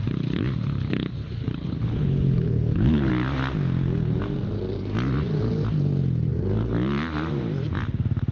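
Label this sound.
dirt bike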